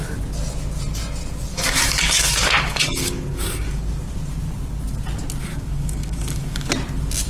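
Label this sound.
paper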